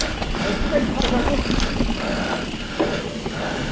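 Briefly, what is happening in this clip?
Mountain bike rolling fast down a dirt and leaf-litter trail: steady tyre and rushing noise with frequent knocks and rattles from the bike over bumps.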